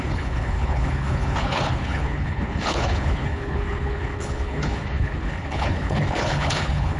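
Peterbilt 320 garbage truck running while its automated side arm lifts a trash cart, dumps it into the hopper and sets it down. Several sharp knocks, the loudest about two and a half and about six seconds in, as the cart bangs at the top of the lift, with a steady whine between them.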